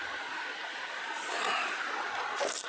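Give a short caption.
Dresses in plastic covers and on plastic hangers being handled: a few short crinkling rustles and sharp clicks.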